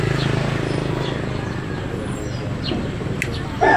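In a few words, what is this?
rooster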